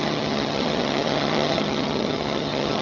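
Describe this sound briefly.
A multirotor drone's electric motors and propellers humming steadily, several steady pitches over a hiss.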